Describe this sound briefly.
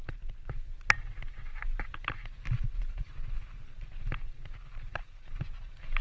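Mountain bike ridden fast down a forest trail: tyres crunching over dry leaves and stones, with frequent sharp knocks and rattles as the bike hits rocks and roots, and a steady wind rumble on the microphone.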